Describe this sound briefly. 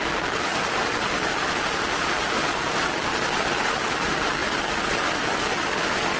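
Heavy rain falling steadily.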